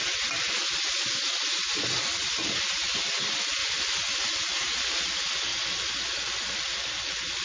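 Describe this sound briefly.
Sauced chicken pieces sizzling in a nonstick frying pan while a slotted spatula scrapes and turns them.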